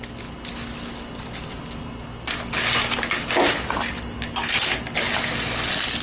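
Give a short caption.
Popped popcorn rustling and crunching as hands toss and stir it in a plastic bowl to mix in seasoning, in irregular bursts.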